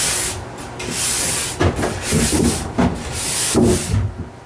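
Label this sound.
wire brush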